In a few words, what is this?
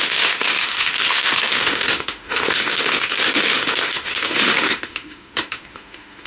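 snack bag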